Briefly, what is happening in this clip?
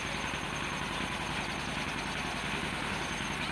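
A small engine running steadily at an even idle with a fast regular pulse, with a few faint bird chirps over it.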